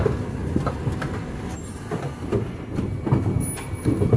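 Automatic N95 cup mask production line running: a busy, irregular clatter of knocks and clicks from its moving parts over a steady low rumble, with a louder burst about two seconds in.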